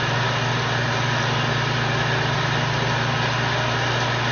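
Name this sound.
machine hum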